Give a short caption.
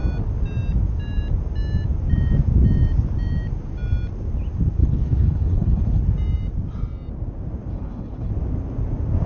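A paragliding variometer beeping: rapid short, high beeps whose pitch steps up and down, the sign of the glider climbing in lift.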